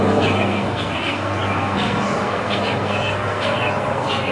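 Birds chirping outdoors: short calls repeating every second or so, over a steady low hum.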